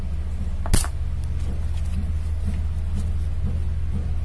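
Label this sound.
object impact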